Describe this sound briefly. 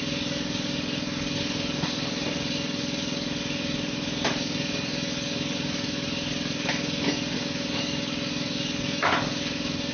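Steady droning hum of a machine running, with a few short light clicks and knocks scattered through it.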